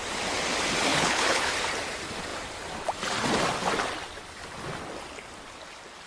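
A soft rushing wash of noise that swells and ebbs twice, then fades out near the end.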